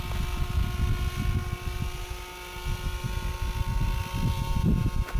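Large radio-controlled scale helicopter in flight, its engine and rotors giving a steady high tone. Wind buffets the microphone with a gusty rumble that is louder than the helicopter, heaviest near the end.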